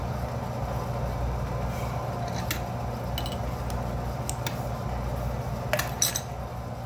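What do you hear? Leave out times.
Atlas metal lathe running, with a large twist drill being fed into a piece of 2-inch hex stock in the 3-jaw chuck.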